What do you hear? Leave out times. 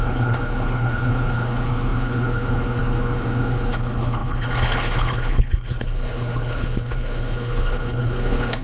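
Drill press running and drilling into cast iron, boring out a damaged, weld-hardened bolt hole in a tractor front bolster to take a thread insert.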